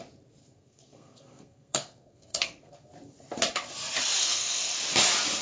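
Two sharp clicks, then from about three and a half seconds in a steady hiss of foam spraying out of a geyser-tube bottle on a toy jet boat. The plug at the back was left in, so the foam escapes out the top instead of driving the boat.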